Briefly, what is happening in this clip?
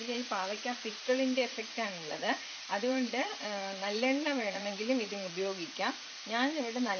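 A woman's voice speaking over oil sizzling in a pan as diced ripe bitter gourd is stir-fried with a spatula.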